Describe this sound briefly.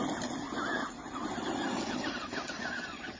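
Traxxas Rustler XL-5 RC truck's brushed electric motor whining in repeated bursts as it accelerates and brakes, with its tyres scrabbling over gravel and dirt.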